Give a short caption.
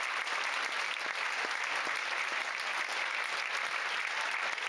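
A large concert-hall audience applauding steadily.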